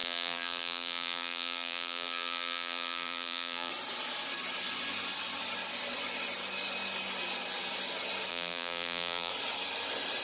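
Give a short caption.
Wood-Mizer LT15 band sawmill cutting along a squared timber cant: a steady, unbroken hiss of the band blade through the wood, with the mill's motor humming beneath it.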